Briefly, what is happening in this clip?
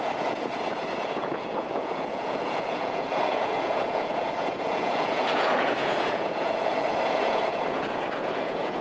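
Long train of flat freight wagons hauled by an EF65 electric locomotive rolling slowly past: steady wheel-on-rail noise with a thin high squeal running over it for much of the time.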